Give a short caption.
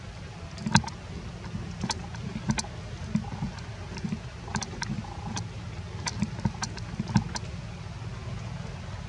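Irregular sharp clicks and crackles of twigs and leaves being handled in forest undergrowth, over a steady low rumble.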